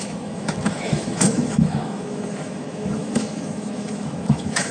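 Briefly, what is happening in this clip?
A hard plastic tub being handled.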